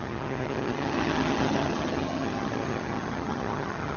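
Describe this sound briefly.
City street traffic: cars and motor scooters passing on a wide road. Several vehicles swell past in turn over a steady traffic noise, with engines running close by.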